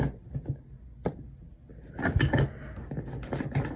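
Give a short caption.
Scattered soft clicks, taps and short rustles of makeup items being handled on a tabletop while freckles are drawn on with a fine-tipped applicator.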